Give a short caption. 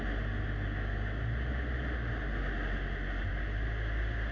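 Heavily amplified background noise from a faint recording.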